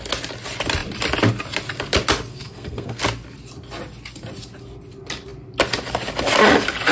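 Cardboard packaging being torn open and handled: scattered crackles, taps and rustles, with a louder stretch of tearing near the end.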